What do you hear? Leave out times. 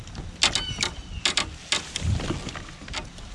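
Wind buffeting the microphone in a low rumble, over a string of sharp clicks and knocks from gear handled on a fishing kayak.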